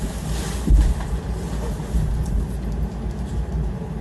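Things being shifted about by hand: low rumbling handling noise with light rustling, and one thump about a second in.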